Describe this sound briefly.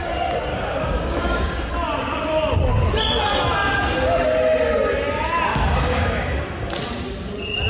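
Indoor volleyball play in a large echoing hall: repeated thuds of the ball being struck and hitting the hardwood floor, short squeaks of sneakers on the court, and players calling out to each other.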